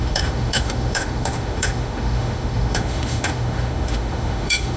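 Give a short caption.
A spoon clinking and scraping against a bowl as chopped shallots are tipped into a pan, in many sharp separate clicks.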